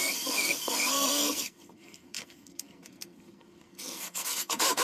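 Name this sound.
cordless drill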